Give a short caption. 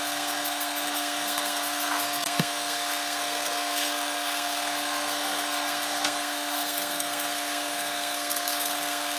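Brush-tip felt marker rubbing and scratching across paper as an area is coloured in, over a steady hum.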